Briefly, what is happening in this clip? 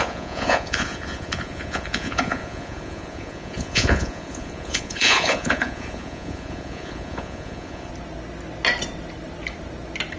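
Metal ladle clinking and scraping against a pressure cooker pot, with broth dripping and splashing, as fat is skimmed off beef bone broth. The clinks come irregularly.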